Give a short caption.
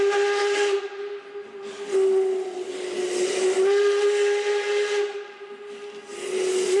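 Steam whistle of Baldwin 0-6-0 steam locomotive #26 blowing a series of long blasts on one steady pitch.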